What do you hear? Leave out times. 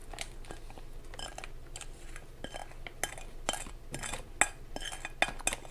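Irregular light clicks and clinks of kitchen utensils and a plastic freezer bag being handled while the juices of apple pie filling are poured into the bag.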